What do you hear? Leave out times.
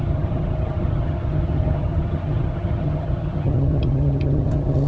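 Steady road noise of a car driving on the interstate, heard from inside the cabin: even tyre and engine noise with a faint steady hum.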